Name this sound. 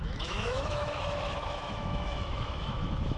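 RC boat motor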